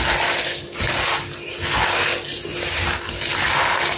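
Hands squeezing and kneading chopped spring onion, spinach and potato into gram flour (besan) in a steel bowl, a squeeze about once a second. The vegetables are being pressed so that their own water binds the besan into pakora batter without added water.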